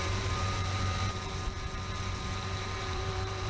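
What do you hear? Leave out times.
FPV model aircraft's motor and propeller, heard from the onboard camera: a steady droning whine with wind rush over it, shifting slightly in pitch a couple of times.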